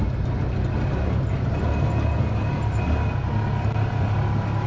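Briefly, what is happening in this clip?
Side-by-side ATV engine running steadily as it drives along a rough gravel track, heard from inside the cab.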